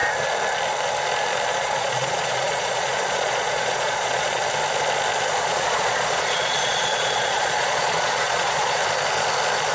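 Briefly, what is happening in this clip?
CSM Henshin Belt Typhoon toy playing its long transformation (henshin) sound as its windmill spins and glows: a steady whirring, wind-like rush.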